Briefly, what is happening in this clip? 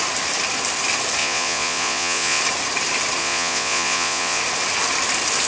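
Steady rain falling on a corrugated roof: a dense, even hiss of drops hitting the sheeting, with no let-up.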